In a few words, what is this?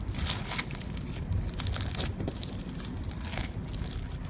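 slime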